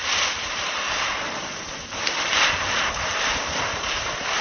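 Klasek Rotacek ground spinner firework burning: a loud, steady hiss of its spark spray, swelling a few times as it spins.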